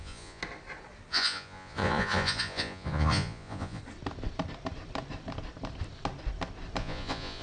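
Handling clatter of metal fittings and a pressure gauge assembly against a hard plastic carrying case. There are a few clicks, then a cluster of sharper knocks about one and a half to three and a half seconds in, followed by lighter ticking and fiddling.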